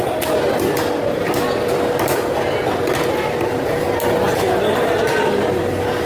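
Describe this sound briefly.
Market hubbub of overlapping voices, with short sharp knife clicks and taps as a large knife cuts through a tuna on a wooden chopping block. A steady hum runs under it all.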